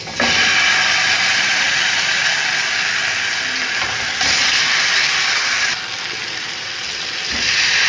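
Marinated chicken leg pieces sizzling as they are laid into hot ghee on a flat tawa for shallow frying. The sizzle starts suddenly about half a second in and gets louder again about four seconds in and near the end as more pieces go into the pan.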